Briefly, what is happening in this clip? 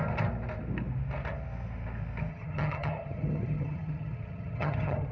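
Tracked excavator's diesel engine running steadily at a working pace, with sharp metal clanks from the machine in small groups several times as it digs and moves.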